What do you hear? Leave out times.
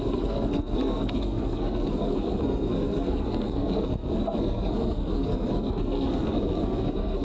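Steady rumble of wind buffeting an action-camera microphone and a dog-drawn rig's wheels rolling over a dirt forest track at about 30 km/h, with scattered small rattles and ticks.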